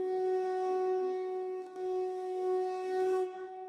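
A conch shell (shankh) blown in one long, steady note that eases off shortly before the end.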